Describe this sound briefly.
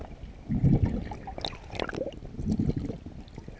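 Muffled underwater water noise: bubbling and gurgling in irregular surges.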